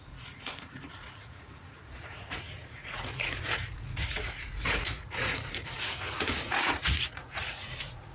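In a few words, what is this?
nylon jacket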